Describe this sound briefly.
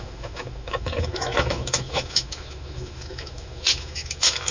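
Small metal tools and parts clicking and clinking on a workbench as a screwdriver and pliers work at microwave circuit boards and components.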